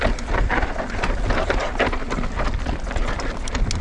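Mountain bike descending a dry, rocky dirt trail at speed: the tyres crunch over loose stones and dust, with a dense, irregular clatter of small impacts and rattles from the bike. A steady low rumble of wind on the microphone runs underneath.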